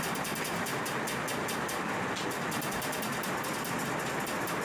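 Rapid, even mechanical ticking, several ticks a second, over a steady hiss.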